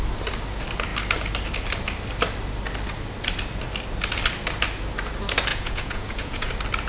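Computer keyboard being typed on: quick, irregular keystrokes starting just under half a second in, over a steady low hum.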